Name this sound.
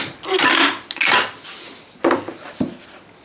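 packing tape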